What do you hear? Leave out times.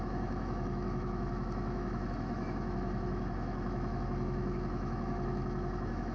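New Holland Boomer 50 compact tractor's diesel engine running steadily under load while pulling a two-row corn planter through the soil.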